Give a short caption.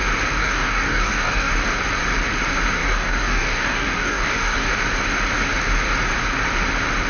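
Motorcycle cruising at a steady speed, heard as steady wind rush over the helmet camera's microphone with engine and road noise underneath.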